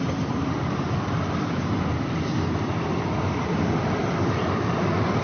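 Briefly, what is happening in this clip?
Calgary CTrain light-rail train (Siemens U2 cars) running past close alongside the platform.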